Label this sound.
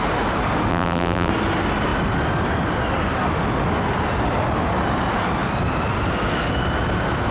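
emergency siren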